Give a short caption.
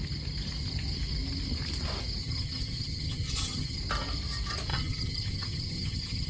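Steady high-pitched chorus of night insects, with scattered light clicks and clatters of kitchen utensils and pots.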